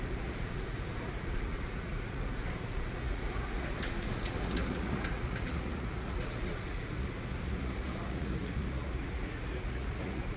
schönfeldsraße 19 rgb., Munich - At the roadside
At the roadside
Munich, Germany, 10 May 2014, 16:24